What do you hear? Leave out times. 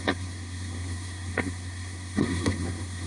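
A few short, light clicks and crinkles from a plastic treat pouch being handled.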